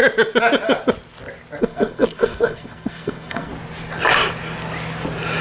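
A man chuckling in short repeated bursts that trail off, then a single short knock about three and a half seconds in, over a faint steady hum.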